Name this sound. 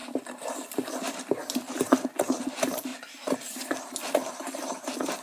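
spoon stirring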